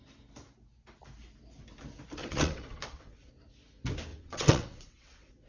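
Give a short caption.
Wooden cabinet doors pulled open one after the other.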